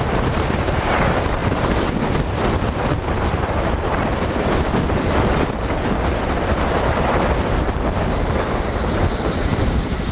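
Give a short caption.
Motorcycle engine running steadily at road speed, heard from the bike itself, with constant wind and road rush on the onboard microphone.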